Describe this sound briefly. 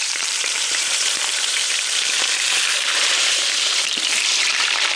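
Beef brisket searing in hot fat in a cast-iron Dutch oven: a steady sizzle, with a wooden spatula shifting and scraping the meat in the pot.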